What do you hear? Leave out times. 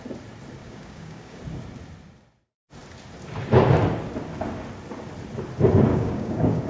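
Thunderstorm recording: sharp thunder cracks and rolling rumbles over steady rain.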